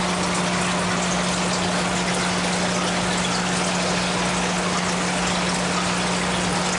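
Aquarium water bubbling: a steady stream of air bubbles from a sponge filter rises and breaks at the surface with many small pops, over a steady low hum.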